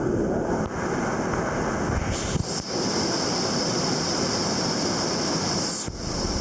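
Waterfall pouring into a plunge pool, a steady loud rush of water. Its hiss brightens about two and a half seconds in and briefly dips near the end.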